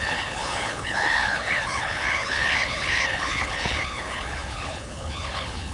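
A faint chorus of many short, overlapping animal calls, busiest in the first half and thinning out toward the end.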